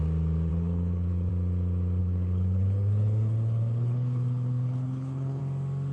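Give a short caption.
Cummins diesel drag truck launching and running down the track under full power.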